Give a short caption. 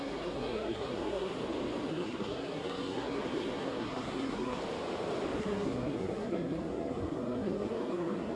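Ocean surf breaking and washing in as a steady rush, with wind on the microphone.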